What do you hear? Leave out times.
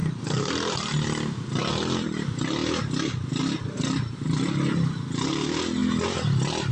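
Automatic scooter engine revving in short, uneven throttle bursts, its pitch rising and falling again and again as the scooter crawls down a steep, muddy, rocky trail.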